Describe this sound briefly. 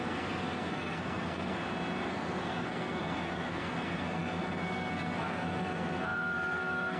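Heavy diesel engines of an asphalt paver and road rollers running steadily.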